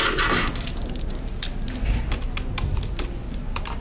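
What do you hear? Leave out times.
Small screwdriver clicking and tapping against the plastic underside of an HP Mini 5103 netbook while the keyboard screws are backed out, with handling knocks from the laptop.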